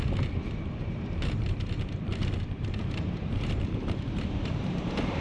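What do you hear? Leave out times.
A bicycle rolling over brick pavers: a steady rumble with a constant fine rattle of clicks from the tyres on the bricks and the bike shaking over them.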